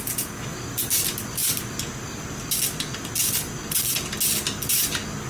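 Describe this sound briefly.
Ratchet wrench clicking in short runs, with metallic clinks, as the clutch cover bolts are loosened one after another.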